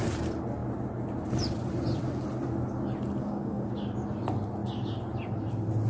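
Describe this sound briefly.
House sparrows chirping in short, scattered notes.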